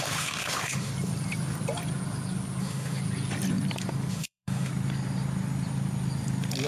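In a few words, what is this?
water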